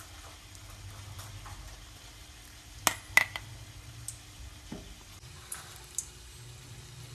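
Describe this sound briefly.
A metal ladle stirring thick rice porridge in a metal pot, scraping and clinking against the pot now and then.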